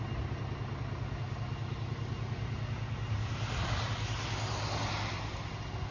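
Scania R500 truck's diesel engine running steadily as the truck pulls away at low speed, a low hum under a hiss of tyres on wet tarmac that swells about halfway through.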